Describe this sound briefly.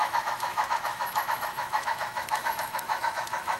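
HO-scale model train running along the track: a steady mechanical whir with fast, even clicking from the wheels and drive.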